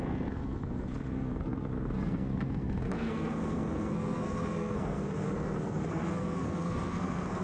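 Snowmobile engine running as the sled rides along, with wind on the microphone; the engine note changes about three seconds in as the sled gets under way.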